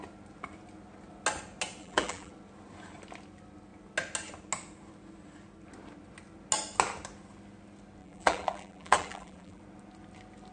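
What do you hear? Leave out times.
Metal spoon knocking and clinking against a stainless steel pot while stirring chicken pieces.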